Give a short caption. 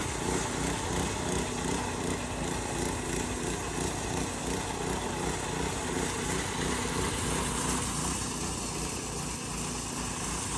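Small petrol engine of a walk-behind power trowel running steadily under load while its rotating blades float a wet concrete slab.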